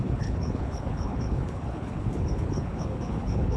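Insect chirping, short high chirps repeating about four times a second with two brief pauses, over a low steady background rumble.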